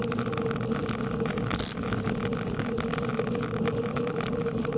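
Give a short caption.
Steady rush of wind over the microphone and road noise from a bicycle ridden at race speed, with a few small clicks and rattles.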